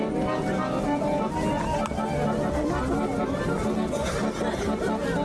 Sofia, Bitaka Flea Market - Bitaka I